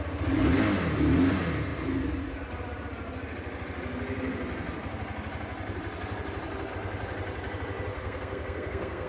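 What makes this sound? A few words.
motorcycle engine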